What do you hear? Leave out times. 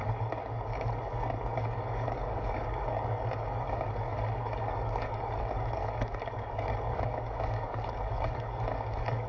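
Steady road rumble of a bicycle rolling along asphalt, picked up through a handlebar-mounted GoPro Hero 4: tyre and road vibration with wind noise.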